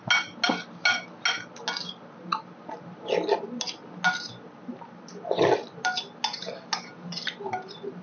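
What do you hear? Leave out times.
Spoon clinking against a soup bowl during a meal.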